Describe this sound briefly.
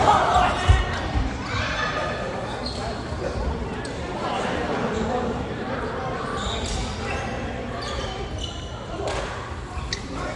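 Badminton play in a large hall: repeated sharp hits of rackets on the shuttlecock and thudding footsteps on the wooden court floor, with voices in the background and the hall reverberating.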